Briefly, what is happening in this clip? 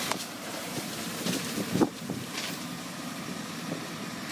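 Tractor engine running steadily while mowing through tall grass.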